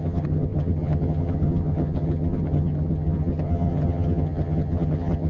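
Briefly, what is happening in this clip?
Porsche Boxster Spyder's 3.8-litre flat-six engine pulling with rising revs several times, heard from the open cockpit. Heavy wind and road rumble lie over it throughout.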